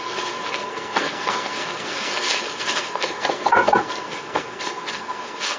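Paper towels rustling and pressing against wet sous-vide steaks as they are patted dry, with scattered small clicks. About three and a half seconds in, a couple of quick knocks as the steaks are shifted on the ceramic plate.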